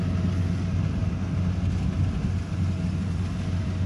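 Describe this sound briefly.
Compact rice combine harvester's engine and threshing machinery running steadily as it cuts standing rice.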